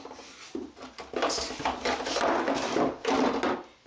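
Hair-product bottles and jars being rummaged through, with irregular knocking, clattering and rubbing as containers are moved against each other. It dies down near the end.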